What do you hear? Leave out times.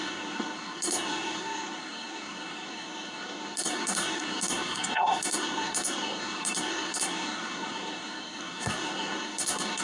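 Computer keyboard and mouse clicks: a few scattered taps.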